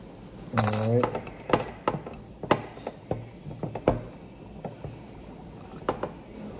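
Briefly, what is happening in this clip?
Irregular sharp metallic clicks and clinks, about ten, as a sight-pusher tool is handled and adjusted to push a pistol's rear sight across its dovetail.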